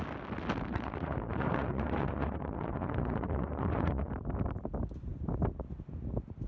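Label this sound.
wind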